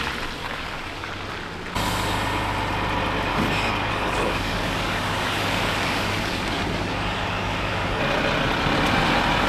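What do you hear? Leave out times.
Road traffic passing.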